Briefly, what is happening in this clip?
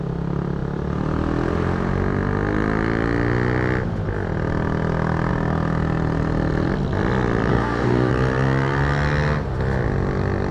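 Single-cylinder engine of a Yamaha motor scooter under way, with road and wind noise.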